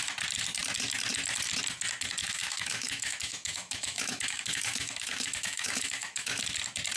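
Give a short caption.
Aula F3287 mechanical keyboard being typed on.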